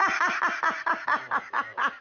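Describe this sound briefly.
A person laughing hard.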